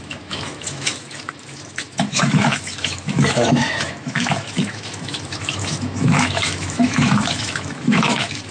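Wet squelching and squishing of bare hands massaging sticky char siu marinade into pieces of pork belly, in irregular bursts.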